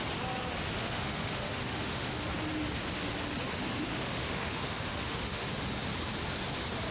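Steady rush of a waterfall plunging into its pool and the river pouring out over rocks below it, an even, unbroken roar of water.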